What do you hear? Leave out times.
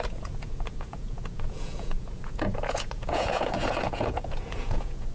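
Close-miked chewing of chewy boba tapioca pearls: wet mouth clicks and smacks, irregular and unhurried.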